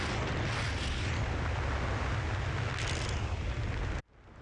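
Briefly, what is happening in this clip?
Wind buffeting the camera microphone during a tandem parachute descent under canopy: a loud, steady rumble.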